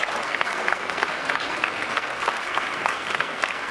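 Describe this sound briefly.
A crowd applauding steadily, many hands clapping at once without a break.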